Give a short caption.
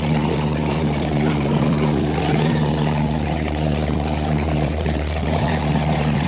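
Seaplane's piston engine and propeller droning steadily in cruise flight, heard from inside the cabin.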